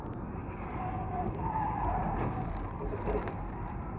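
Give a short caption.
Car tyres screeching in a long skid as vehicles swerve and lose control on a highway, over steady road rumble.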